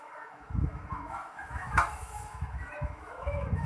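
Hands pressing and smoothing a pile of homemade salt-and-toothpaste kinetic sand on a tabletop: soft low thuds, with a sharp click about halfway through.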